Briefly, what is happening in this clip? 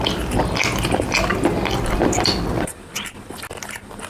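Close-miked eating by hand: chewing and biting chicken curry and biryani, with wet mouth clicks, lip smacks and some crunchy bites.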